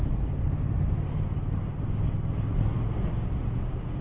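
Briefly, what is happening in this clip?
Triumph Thruxton R's 1200 cc parallel-twin engine running steadily while under way, with wind rushing over the microphone.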